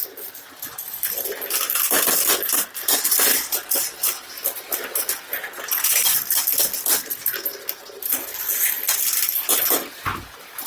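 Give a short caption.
GraviTrax marble run with several marbles rolling and clattering through the plastic track pieces, heard as irregular bursts of rapid clicks.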